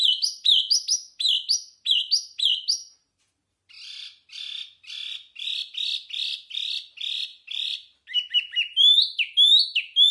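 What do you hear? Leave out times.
Caged wambi mini, a small babbler, singing loud, clear whistled notes. The notes come in rapid, repeated phrases of sliding slurs, broken by short pauses.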